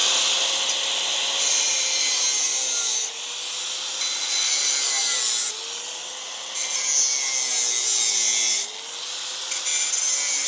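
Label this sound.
power tool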